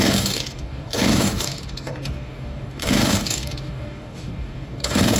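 Pocket bike's small two-stroke engine being cranked over in four short bursts a second or two apart, turning over without catching: the tank has no fuel in it.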